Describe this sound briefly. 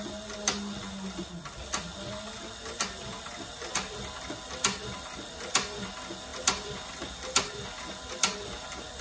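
Heavy-duty cylinder-arm leather sewing machine stitching thick leather slowly, one stitch at a time.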